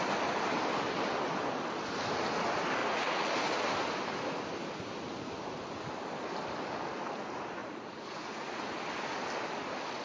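Sea surf: small waves breaking and washing up a sandy beach in swells, the loudest surge about three and a half seconds in, fading near the end.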